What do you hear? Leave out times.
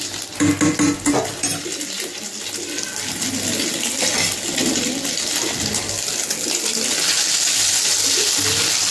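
Oil sizzling as a slice of egg-dipped bread deep-fries in a pan.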